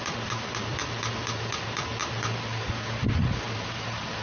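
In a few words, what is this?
toy hair dryer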